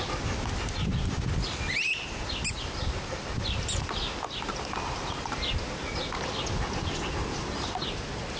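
A pit bull and a mixed-breed dog playing close up, with low rumbling bumps and a few sharp clicks. Short high chirps repeat in the background.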